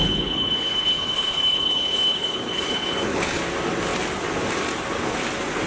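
A bag-making machine for laminated film, with center and bottom sealing, running. There is a steady mechanical whir with a thin high whine that stops a little under halfway. After that a regular beat of strokes comes about twice a second.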